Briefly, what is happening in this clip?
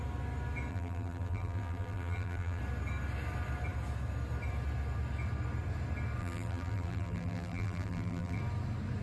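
Metra commuter train passing close by: its diesel locomotives run with a heavy, steady drone over the rumble of the bilevel cars on the rails.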